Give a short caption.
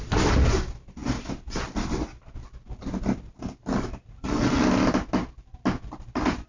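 A run of rustling and shuffling noises from a person moving close to the microphone.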